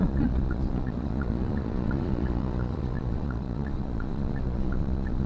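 Steady engine and road noise inside a moving car's cabin, with the turn-signal indicator ticking evenly about three times a second as the car goes round a roundabout.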